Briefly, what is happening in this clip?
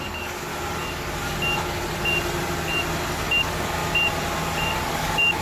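Kubota DC-70 combine harvester's diesel engine running as the machine travels on its rubber tracks.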